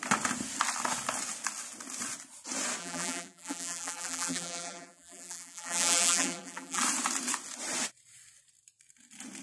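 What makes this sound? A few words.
dirt crumbling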